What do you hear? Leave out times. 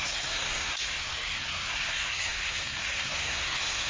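Pork roast searing in a cast-iron Dutch oven over a campfire: a steady, rain-like sizzle of meat in hot fat.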